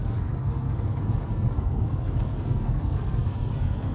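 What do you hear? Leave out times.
Steady low rumble of road and engine noise inside a small car driving on a wet motorway, with rain and spray hissing on the windscreen and faint scattered ticks of drops.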